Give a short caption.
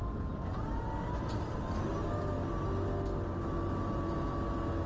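Sherp amphibious ATV's diesel engine running steadily under way, its note falling and rising a few times as the engine speed changes.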